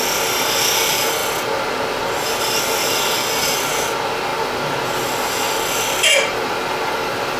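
Wood lathe running with a humming motor while a three-point tool, a negative-rake shear scraper, is rolled around a small bead on a spinning spindle, giving a rasping scrape that comes and goes with each pass of the cutting edge. A short, sharp squeak about six seconds in is the loudest sound.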